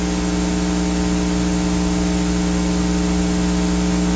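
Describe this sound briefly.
Steady electrical mains hum, a low buzz with evenly spaced overtones, with no other sound heard.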